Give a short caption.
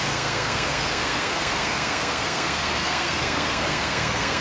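Heavy rain falling steadily on a street, a dense even hiss.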